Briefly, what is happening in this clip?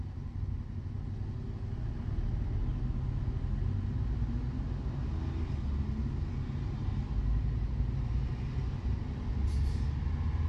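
Steady low rumble of city road traffic, with trucks and cars passing.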